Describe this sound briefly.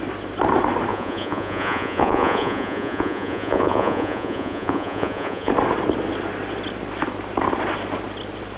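Tennis rally on a clay court.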